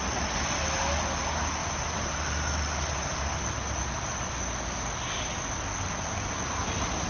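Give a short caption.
Insects trilling in one steady high-pitched drone, over a low rumble of wind or distant traffic.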